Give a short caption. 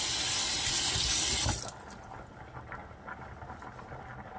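A run of sharp knocks and clatters of kitchen work.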